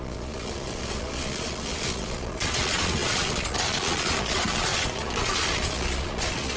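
Steady low kitchen background hum, with soft rustling and light clattering in the middle and one sharp click about four and a half seconds in.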